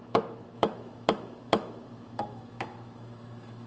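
Sharp metallic clicks at the spindle of a radial drill as a large taper-shank twist drill is fitted, about two a second, seven in a row, each ringing briefly, the last two fainter.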